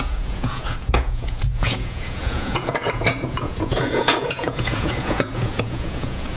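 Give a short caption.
Small hand carving gouge cutting into a wooden board: uneven runs of scraping strokes and short clicks as the blade shaves out chips, with a hand rubbing and brushing across the carved surface. A steady low hum runs underneath.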